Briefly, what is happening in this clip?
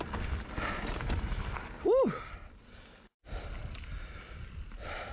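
Mountain bike rolling down a dirt trail: rumbling tyre and wind noise with rattling clicks from the bike.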